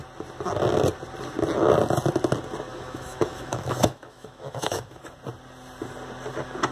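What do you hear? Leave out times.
Cardboard beer case being handled and opened: flaps rubbing and crackling, with scattered sharp clicks and knocks, over a faint steady hum.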